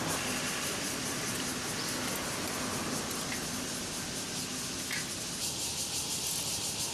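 Steady background hiss with a couple of short sharp clicks, the clearest about five seconds in.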